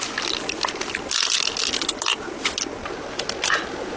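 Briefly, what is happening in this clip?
Pearls and the wet flesh of a large opened shell being handled by hand: scattered light clicks.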